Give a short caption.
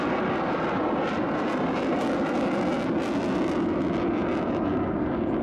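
Eurofighter Typhoon's twin Eurojet EJ200 turbofans at high power with afterburners lit, making a loud, continuous jet noise as the fighter manoeuvres past.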